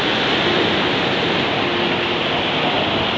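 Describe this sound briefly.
Sea surf breaking and washing up a sandy beach.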